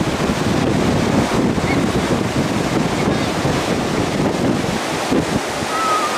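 Wind buffeting the microphone over the steady rush of ocean surf on a beach.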